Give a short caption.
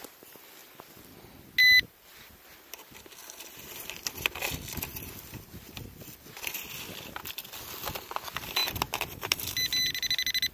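Handheld metal-detecting pinpointer beeping as its tip is worked through loose stony soil.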